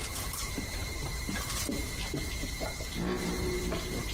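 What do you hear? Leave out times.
Water dripping and trickling.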